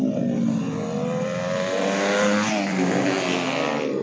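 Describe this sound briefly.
Small road-race motorcycles revving hard through the gears and dropping off as they brake and lean into corners, the engine pitch rising and falling again and again, with more than one bike heard at once.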